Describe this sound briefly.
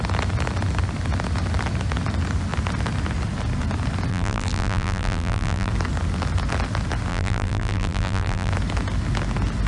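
Freight train cars rolling past in the rain: a steady rumble with a low hum and a dense run of small clicks and clatter from wheels on the rails, mixed with the patter of rain.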